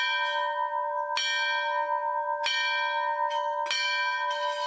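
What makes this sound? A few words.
temple bell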